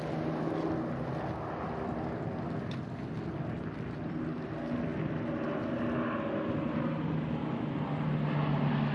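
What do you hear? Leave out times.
Avro Lancaster bomber's four Rolls-Royce Merlin V12 engines running as it flies over.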